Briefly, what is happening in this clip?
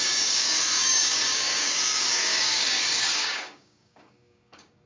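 Table saw cutting a board lengthwise along the fence.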